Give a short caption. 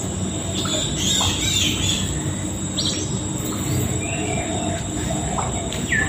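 Oriental magpie-robin calling.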